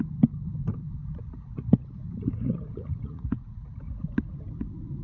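Underwater sound picked up by a phone filming below the surface: a dull, steady low rumble of moving water, with irregular sharp clicks and knocks about once or twice a second.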